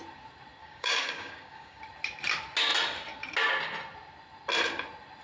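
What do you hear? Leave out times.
Metal spoon scooping green peas from a glass bowl and dropping them into an aluminium pot: about a dozen sharp clinks at uneven intervals.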